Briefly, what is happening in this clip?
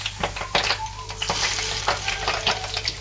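Hot oil sizzling and crackling around gulab jamun dough balls, with a slotted spoon scooping them out of the frying pan and knocking against the pans as they are dropped into sugar syrup.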